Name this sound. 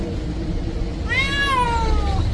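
cat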